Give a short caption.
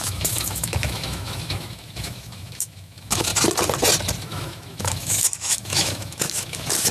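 Cardboard mailer being opened: packing tape slit and torn, with scratching, scraping and rustling of the cardboard as it is handled.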